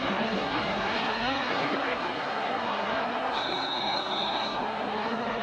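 A large stadium crowd's steady noise on a broadcast soundtrack. A single high steady tone sounds for about a second, a little after the middle.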